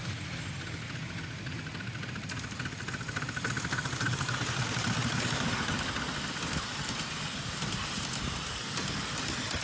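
Miniature railway train running past close by: the locomotive and its carriages rumble along the narrow-gauge track with a rapid clicking of wheels over the rails, loudest about five seconds in as the locomotive goes by, then fading as the carriages follow.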